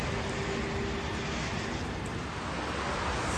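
Steady low rumble and hiss of outdoor ambience, with a faint steady hum that fades out in the first second and a half.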